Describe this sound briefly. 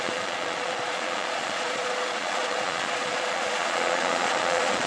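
VL80S twin-section AC electric locomotive approaching at the head of a freight train: a steady running hum with one even tone through it, slowly getting louder as it comes closer.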